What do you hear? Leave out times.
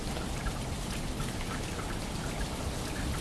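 Steady rain falling onto water: an even hiss dotted with many separate drops splashing.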